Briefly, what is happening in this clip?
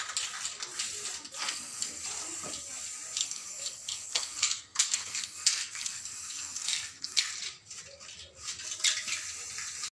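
Aerosol spray-paint can hissing in repeated spurts as paint is sprayed onto a metal pipe.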